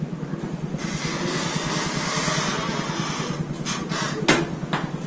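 A steady hiss of rushing air lasting about two and a half seconds, followed by a few short breathy puffs, during a strained barbell curl in a pneumatic exoskeleton.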